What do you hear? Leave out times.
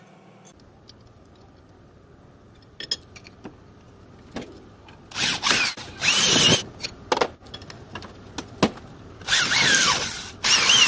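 Electric hand drill boring into a steel plate clamped in a vise, run in several short trigger bursts, its whine rising and dipping as the bit bites.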